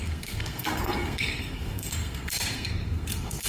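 Metal carabiners and rope access hardware clicking and clinking as they are handled, with a few sharp clicks, the loudest about two-thirds of the way through, over a low steady hum.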